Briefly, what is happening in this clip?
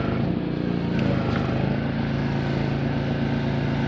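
Steady drone of a motor or engine running.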